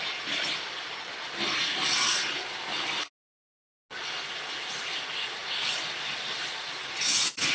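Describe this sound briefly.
Table saw running with a steady hiss and irregular scraping as the sled and aluminum are worked past the blade.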